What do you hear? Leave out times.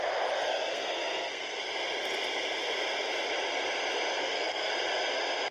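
Handheld amateur radio's speaker hissing with static, faint wavering tones running through the noise.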